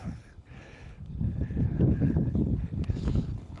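Wind buffeting the microphone outdoors: an uneven low rumble that drops away briefly early on, then builds and gusts again from about one and a half seconds in.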